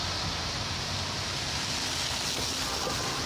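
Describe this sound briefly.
Road traffic on a wet, slushy city street: cars and buses creeping past with a steady hiss of tyres on the wet surface over low engine rumble.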